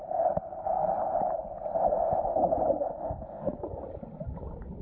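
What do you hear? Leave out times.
River water running over shallow stones.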